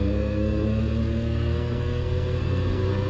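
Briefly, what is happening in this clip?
Motorcycle engine heard from the rider's seat, running with a low rumble through city traffic.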